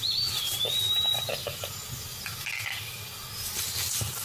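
A single whistled bird call that dips and then holds steady, followed about two seconds in by a quick run of crackling clicks from dry leaf litter as a mongoose moves through it.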